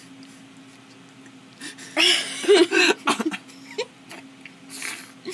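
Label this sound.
laughter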